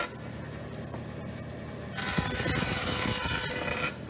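A 36-inch band saw running, with a pine board pressed sideways against the moving blade to score saw marks into its smooth milled face for a rough-sawn look. There are two loud passes of the board against the blade: one ending a moment in, and one from about two seconds in to about four seconds in. Between the passes the saw runs more quietly on its own.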